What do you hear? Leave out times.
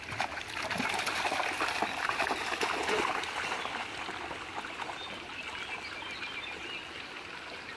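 A dog wading and splashing in a shallow, stony stream, over the steady trickle of running water.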